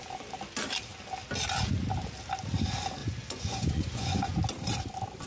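A metal ladle stirring and scraping chunks of coconut around a frying pan, with the light sizzle of frying underneath. The ladle clicks against the pan several times.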